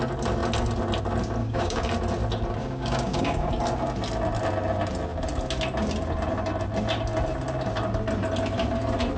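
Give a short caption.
Water-purifier faucet running a steady stream of water into a stainless steel sink. The new filters are being flushed, which the installer says takes 20 to 30 minutes until the first black water runs clear.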